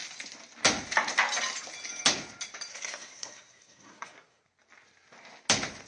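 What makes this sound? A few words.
hammer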